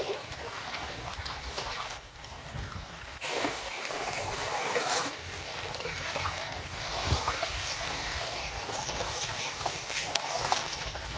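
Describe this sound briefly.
Shallow river water flowing, a steady rushing noise.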